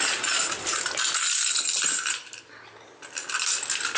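Metal clinking and jingling as handbags are handled: quick runs of rattling clicks for about two seconds, a short pause, then more near the end.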